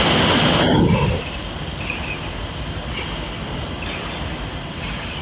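Laminating machine running: a loud rush of noise about a second long, then a steady high whine over a low hum that swells about once a second as the rollers turn.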